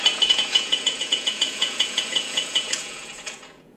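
A rapid, even mechanical rattle of about seven pulses a second, fading away near the end.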